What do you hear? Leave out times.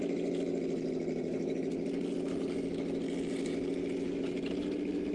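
Traxxas TRX-4 Defender RC crawler driving over boulders.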